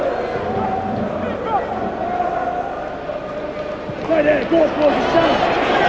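Football stadium crowd: a steady murmur of many voices with scattered shouts from fans, which grow louder about four seconds in.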